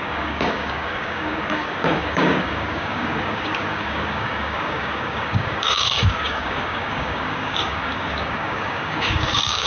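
Biting into a crispy opak cracker: two loud crunches, one about halfway through and one near the end, with a few short clicks before them.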